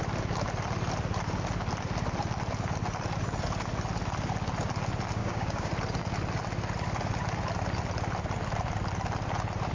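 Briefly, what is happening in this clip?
Many horses' hooves clip-clopping on a paved road as a mounted troop passes, a dense, continuous clatter. A steady low rumble runs underneath.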